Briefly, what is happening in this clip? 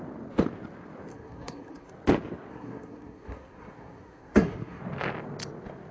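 Fireworks going off one after another.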